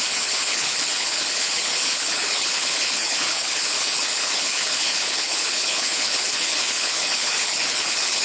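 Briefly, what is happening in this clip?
Steady hiss of a compressed-air blast clearing chips, over a Deckel FP4A mill cutting 4140 steel with an 8 mm roughing endmill on an adaptive toolpath at full 21 mm depth.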